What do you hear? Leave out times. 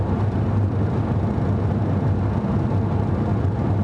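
Steady in-cabin drone of a manual Subaru cruising at road speed: low engine hum with tyre and wind noise.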